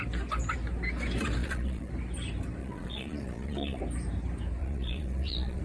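Young chickens giving short, faint chirps, several in a row about every half second. There are a few light clicks in the first second and a half, the loudest about one and a half seconds in.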